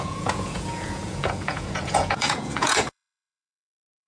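Light plastic clicks and knocks of an Ikon electric sandwich maker being unlatched and its lid opened, with a few sharper clicks about two and a half seconds in; the sound then cuts off abruptly.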